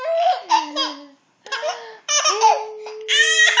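Baby laughing in several short bouts, ending with a long held high note in the second half.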